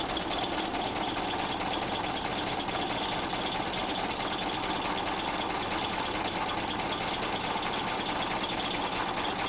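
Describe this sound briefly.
Benchtop drill press switched on and running steadily as a 9/64-inch bit drills clearance holes into a cast aluminum engine-frame casting.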